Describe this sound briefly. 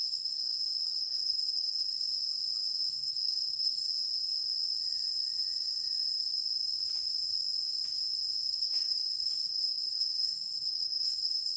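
A loud, steady, high-pitched insect chorus with no break.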